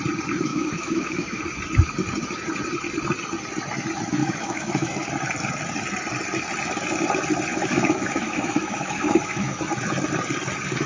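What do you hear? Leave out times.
Water running steadily from an outdoor pipe spout.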